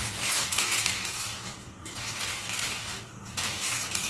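Wooden rolling pin rolling out dough under a sheet of baking paper, the paper rustling and crinkling in three rolling strokes.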